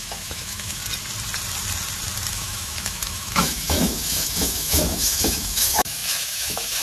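Freshly grated coconut sizzling in hot ghee in a wok, being fried toward light brown. From about halfway through, a wooden spatula stirs it with repeated scraping strokes, a few each second.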